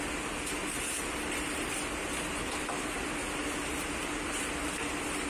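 A steady machine hum with a few light clicks and taps as an e-bike and its foam packing are handled.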